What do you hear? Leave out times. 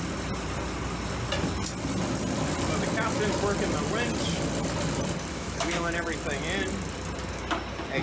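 Lobster boat's engine running steadily.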